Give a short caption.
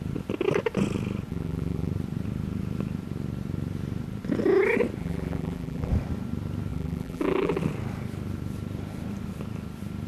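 Domestic cat purring steadily while being stroked, close to the microphone.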